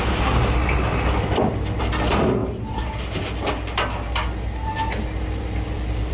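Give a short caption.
Heavy diesel earthmoving machinery running steadily.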